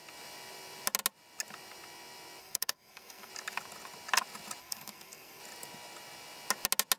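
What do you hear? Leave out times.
Wooden mallet striking a chisel to chop a mortise in wood.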